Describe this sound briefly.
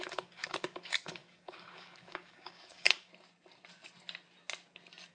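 Irregular clicks and crackles of a plastic water bottle wrapped in a soapy cloth being handled.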